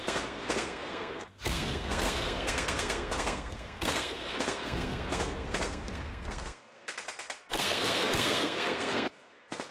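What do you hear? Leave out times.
Battle gunfire: dense, rapid machine-gun bursts and rifle shots, very loud.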